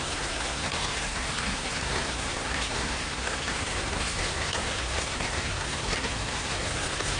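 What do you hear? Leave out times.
Recorded rain sound playing: a steady hiss of rainfall with scattered sharper drop ticks.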